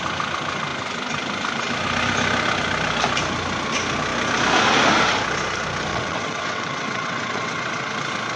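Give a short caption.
A vehicle engine idling steadily.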